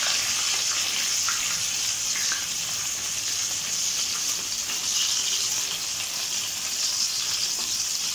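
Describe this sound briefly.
Skewered chicken bread rolls shallow-frying in hot ghee in a nonstick frying pan.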